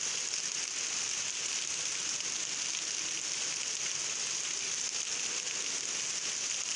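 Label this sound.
rain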